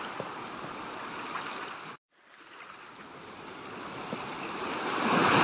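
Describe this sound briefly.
Surf-like wash of noise from a TV show's title sting.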